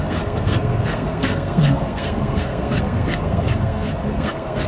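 Wooden tool handle being rasped in quick, even strokes, about three or four a second.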